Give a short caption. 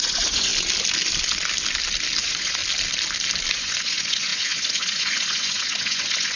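Water gushing steadily out of a small boat's hull through the open drain-bung hole, the boat tilted on its trailer: water taken on while running through splashy water, which the owners put down to spray thrown up by the transducer.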